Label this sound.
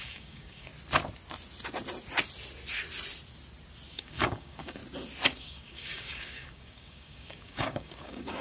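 plastic sleeves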